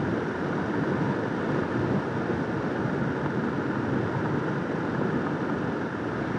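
Kawasaki KLR650 single-cylinder dual-sport motorcycle riding at a steady pace, its engine and tyre noise mixed with wind rushing over the microphone.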